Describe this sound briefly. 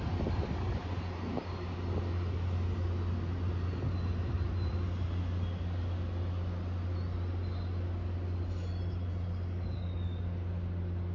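Steady low diesel drone from an MBTA commuter rail locomotive as the train pulls out, easing off slowly as it moves away.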